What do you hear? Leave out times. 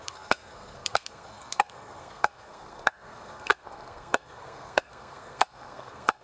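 Batoning.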